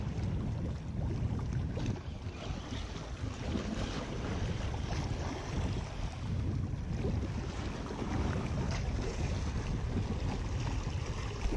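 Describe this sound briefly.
Wind buffeting the microphone.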